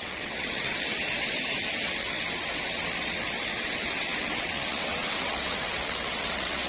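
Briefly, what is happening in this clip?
Steady rush of turbulent, muddy floodwater pouring through a weir's sluice gates and churning into whitewater rapids.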